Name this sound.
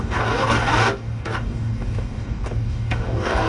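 starter motor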